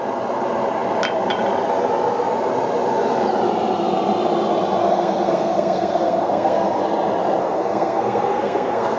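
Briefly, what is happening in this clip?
Hand hammer drawing out the red-hot wrought-iron rein of a pair of tongs on an anvil.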